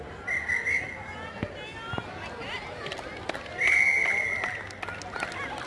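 Referee's whistle blown twice, a short blast about half a second in and a longer, louder blast about three and a half seconds in, restarting play after a stoppage for an injury. Spectators' and children's voices carry on underneath.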